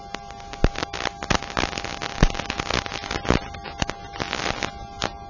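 Irregular sharp pops and crackles, scattered and uneven in strength and busiest around the middle, over a faint steady hum.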